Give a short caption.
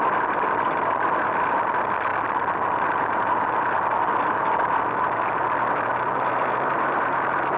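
Two-stroke moped engine running steadily under way, picked up by a camera mounted on the moped and mixed with wind and gravel road noise.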